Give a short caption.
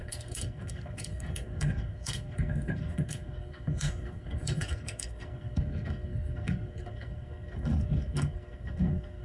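Irregular small metallic clicks and taps of pliers gripping and twisting a knob off the shaft of a clock movement, a knob that seems threaded rather than friction-fit.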